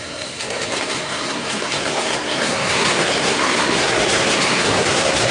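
N-scale model freight train rolling along the track: a dense, fine clicking and rattling of small metal wheels on the rails over a low steady hum, growing louder through the second half.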